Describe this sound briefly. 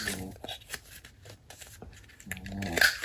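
Handheld corner rounder punch snapping through folded paper tabs.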